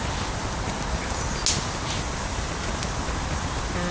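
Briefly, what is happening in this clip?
Three loud, sharp cracks from small twigs and a wood fire burning in a folding twig stove.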